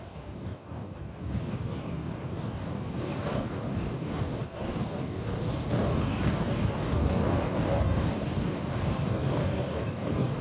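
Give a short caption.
Strong wind blowing and howling.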